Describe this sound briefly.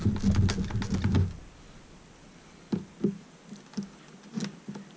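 A small knife scraping, prying and cutting at tough, tightly sealed calculator packaging.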